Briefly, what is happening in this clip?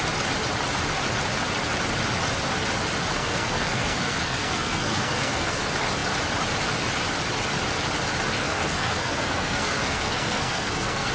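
Steady rain falling: a dense, even hiss with no single drops standing out and no change in strength.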